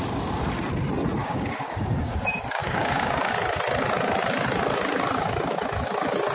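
Kubota B2441 24 HP diesel compact tractor running under load, driving a chaff cutter that chops dry crop stalks as they are fed in. The sound is loud and steady and grows fuller about two and a half seconds in.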